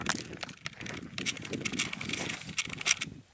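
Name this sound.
wind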